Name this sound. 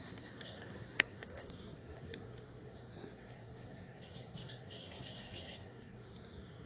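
birds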